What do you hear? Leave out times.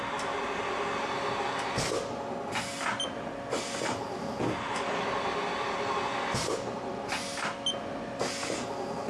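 Tool-changer carousel of a Haas VF-2SS CNC machining centre being jogged round pocket by pocket over a steady machine hum.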